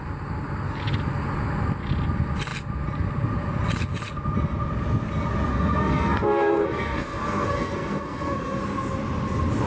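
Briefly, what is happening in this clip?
CSX freight train passing close by, with a steady rumble of wheels on rail and scattered sharp clicks.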